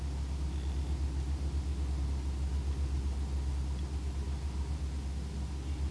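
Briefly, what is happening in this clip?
Kitchen tap running onto a whole chicken held in a plastic basin of water, heard mostly as a steady, fluttering low rumble.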